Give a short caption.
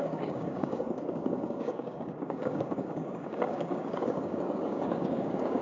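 Small cruiser skateboard wheels rolling over paving slabs: a steady rumble.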